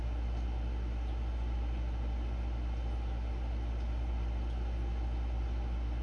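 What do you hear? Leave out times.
A steady low hum that holds even throughout, with no other distinct sound.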